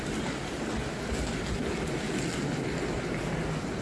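Steady low rumble and hiss of wind and handling noise on the microphone of a camera carried at walking pace.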